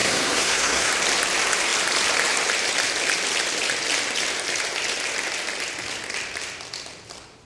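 A congregation clapping, a dense patter of many hands that dies away about six and a half seconds in.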